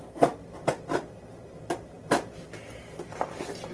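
A shipping package being handled and opened: about six sharp clicks and knocks, with a short rustle near the end.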